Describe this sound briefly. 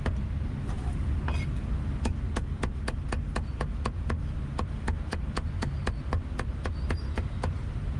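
Meat cleaver chopping roast pork on a thick round wooden chopping block.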